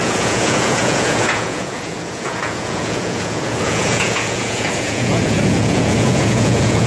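Threshing machine running, a loud steady rushing noise of the machine and crop being thrashed. A deeper rumble joins about five seconds in.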